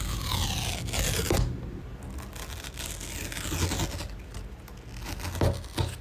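The paper tear-strip seals of an iPhone 16 Pro Max box being pulled and torn away in two long tearing stretches. A sharp snap comes about one and a half seconds in, and two light knocks follow near the end.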